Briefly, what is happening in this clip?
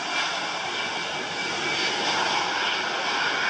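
Jet engines of an easyJet Airbus A320-family airliner running on the airfield: a steady rushing noise with a faint high whine on top.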